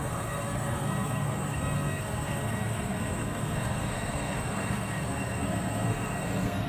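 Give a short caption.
Steady drone of a Grumman C-2 Greyhound's twin turboprop engines as the aircraft moves along the runway, with a thin high whine over the noise.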